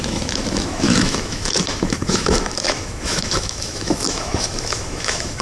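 A knife slitting the packing tape on a cardboard shipping box, then the box's cardboard flaps being handled: irregular crackles, scrapes and sharp clicks, the loudest about two and a half seconds in.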